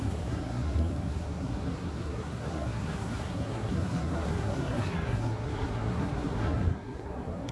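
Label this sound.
traffic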